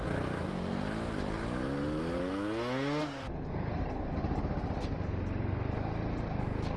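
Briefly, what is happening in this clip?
Yamaha RX-King two-stroke single-cylinder engine accelerating hard under riding, its note climbing as it revs.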